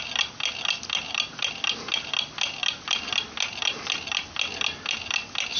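A clock ticking steadily at a quick, even pace of about five ticks a second.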